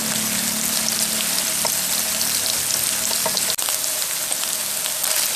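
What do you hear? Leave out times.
Eggs and silken tofu frying in hot oil in a pan.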